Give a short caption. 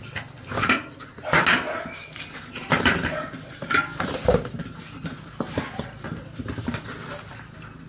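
A bicycle tyre and inner tube being worked off a spoked metal rim by hand: scattered clicks, knocks and rubber scuffs.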